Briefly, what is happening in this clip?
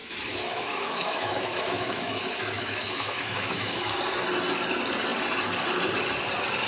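N-gauge model steam locomotive and coach running past on the track, a steady whirring rush of the small motor and wheels on rail.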